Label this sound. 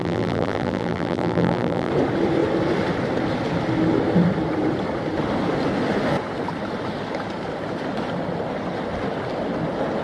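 wind and waves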